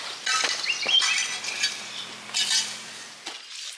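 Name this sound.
rake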